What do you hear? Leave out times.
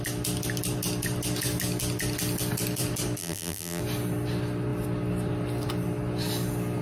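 A tube of LipSense liquid lip colour being shaken.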